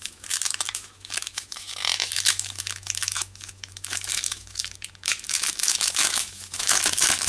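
Foil wrapper of a Topps trading-card booster pack crinkling and tearing as it is pulled open by hand, the crackling louder and denser in the last couple of seconds.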